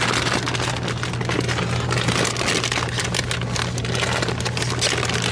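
Foil snack bags of Andy Capp's fries crinkling and rustling as they are handled and shifted on a shelf, a dense irregular crackle over a steady low hum.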